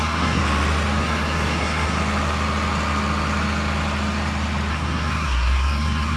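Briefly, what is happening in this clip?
John Deere 4850 tractor's turbocharged six-cylinder diesel engine running as the tractor drives.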